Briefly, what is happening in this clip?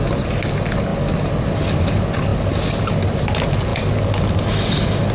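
A person eating close to the microphone: chewing.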